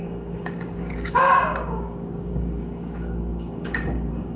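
A single short animal call about a second in, over a steady hum, with a few light clicks.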